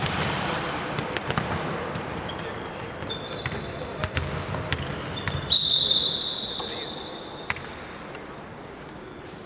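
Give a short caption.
A basketball bouncing on a hardwood gym floor during play, with repeated short dribble knocks, high sneaker squeaks from players cutting on the court, and players' voices calling out.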